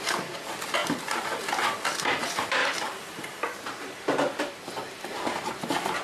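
Microfiber cloth wiping inside an opened plastic projector casing, with irregular small clicks and knocks of fingers and parts against the plastic. The loudest are two sharper knocks a bit over two and nearly two and a half seconds in.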